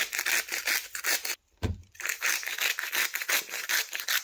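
Salt going onto ribeye steaks: quick, scratchy grinding strokes, several a second. There is a brief break about one and a half seconds in.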